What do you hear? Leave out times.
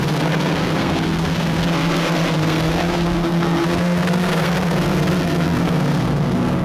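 Engines of a pack of hatchback hot rod race cars running hard together in a race: a loud, continuous drone of overlapping engine notes that waver as the cars lap.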